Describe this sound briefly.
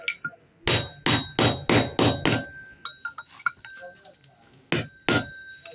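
Hammer tapping a cam gear down onto the keyed camshaft of a 190-model engine.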